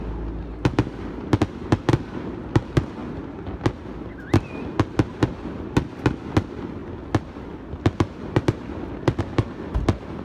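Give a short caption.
Fireworks display.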